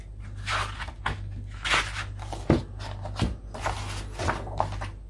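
Paper rustling as a picture book's pages are handled and turned: a string of short, soft rustles over a few seconds, with a low steady hum underneath.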